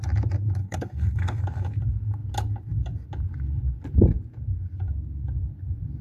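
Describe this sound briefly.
Scattered light clicks and rattles of plastic air-filter box parts and fasteners being handled and fitted on a Honda Dream 110 motorcycle, with one sharper knock, over a low, uneven rumble.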